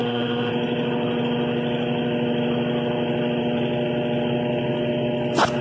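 Consul Facilite CWH12 top-load washing machine running, its motor and turning agitator giving a steady hum with a brief sharp click near the end.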